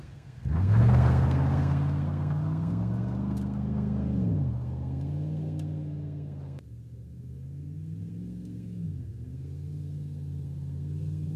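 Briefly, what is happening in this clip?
A 2014 Chevy Silverado's engine heard through its factory exhaust.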